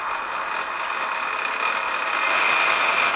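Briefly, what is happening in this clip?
Metal lathe running with a steady whine and hiss that grows slowly louder.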